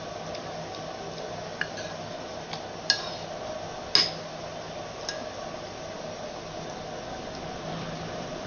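Metal spoons clinking against soup and glass bowls a few times, the loudest about three and a half seconds in, over the steady hum of a running washing machine.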